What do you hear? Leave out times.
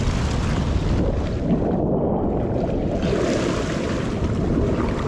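Surf breaking and washing over a rocky shore ledge, a continuous churning rush, with wind buffeting the microphone.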